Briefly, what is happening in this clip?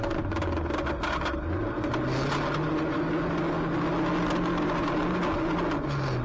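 Junior banger's engine racing, heard from inside the car.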